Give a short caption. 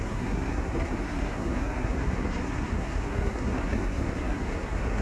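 A heavy engine running steadily, a continuous low rumble.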